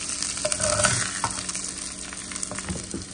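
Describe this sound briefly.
Chopped onions sizzling in hot oil in a stainless steel frying pan.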